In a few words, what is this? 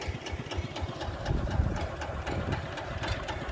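engine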